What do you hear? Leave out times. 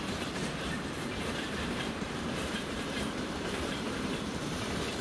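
Freight train of railway tank cars rolling past, the wheels running over the rails at a steady, even level.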